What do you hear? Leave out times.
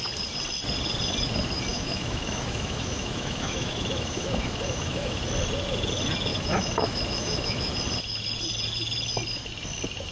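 Crickets chirping in regular, evenly repeating trains of high-pitched pulses over a faint hiss. Scattered soft rustles and ticks come through underneath.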